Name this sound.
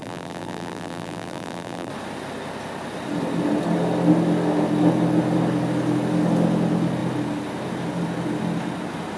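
hydraulic pump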